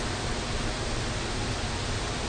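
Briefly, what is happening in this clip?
Waterfall pouring over a dam crest: a steady, unbroken rush of falling water.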